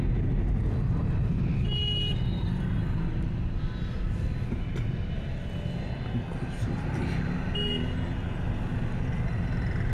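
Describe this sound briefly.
Road traffic heard from inside a moving vehicle: a steady engine and road rumble, with several short horn honks.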